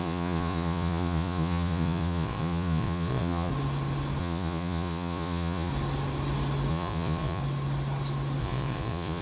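Interior of a Vienna U-Bahn Type U2 subway car standing at a station: a steady low hum from the train's onboard equipment, with a few faint clicks and a murmur of voices.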